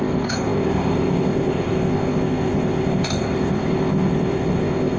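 Two light clinks of plates being handled while cooked chicken pieces are placed by hand onto a salad platter, one about half a second in and one about three seconds later, over a steady low hum in the room.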